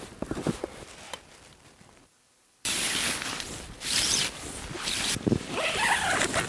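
A few crunching footsteps in snow, then after a short gap, loud rustling and swishing of stiff tent fabric being unfolded and handled, with several short, sharp swishes.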